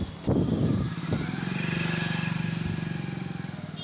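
A motor vehicle's engine passing by, swelling to the middle and then fading, after two sharp knocks near the start.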